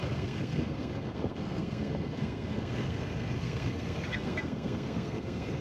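Steady engine and wind rumble from a motor vehicle moving at riding pace alongside the cyclists.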